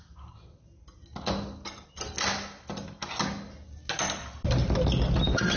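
A bunch of keys jingling and a steel padlock being unlocked and pulled off a door's sliding tower bolt: a string of metallic clicks and rattles starting about one and a half seconds in. Near the end comes a louder, longer scraping rattle as the bolt is drawn back.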